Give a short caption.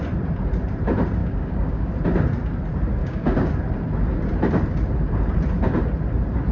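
JR West 221 series electric multiple unit running along the line, heard from inside the leading car: a steady running rumble broken by frequent, irregularly spaced clicks and knocks of the wheels passing over rail joints.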